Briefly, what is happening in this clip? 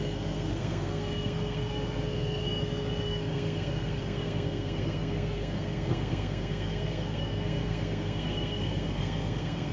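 Log truck's diesel engine running steadily to power its hydraulic knuckleboom log loader as the crane lifts and swings logs.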